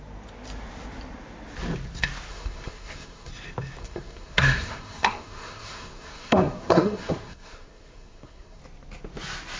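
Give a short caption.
Handling sounds of steel brake booster housings being worked on a wooden workbench: scattered knocks, clicks and rubbing as rubber vacuum fittings and a bung are pulled out and pushed into the booster ports.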